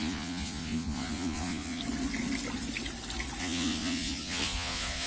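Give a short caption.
Water poured from a bucket in a steady stream into the empty reservoir of a plastic self-watering planter, splashing onto the perforated separator plate and filling the chamber below.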